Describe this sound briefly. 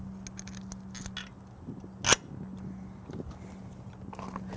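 Metal hardware clinking: the steel diverter valve, bolts and washers knocking against a steel mounting bracket as the valve is slid onto it. A few sharp clicks.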